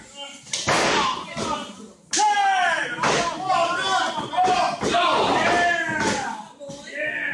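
Two loud impacts on a wrestling ring, about half a second in and again a second and a half later, like bodies slamming onto the mat, followed by people shouting and yelling.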